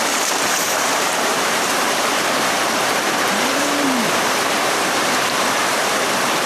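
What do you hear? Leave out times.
Steady rushing of a swollen, muddy river in flood.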